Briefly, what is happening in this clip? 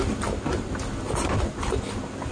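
Chewing and mouth sounds of a man eating panta bhat and potato bharta by hand.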